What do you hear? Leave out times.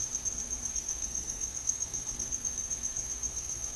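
A cricket's steady high-pitched trill, unbroken, over a low steady hum.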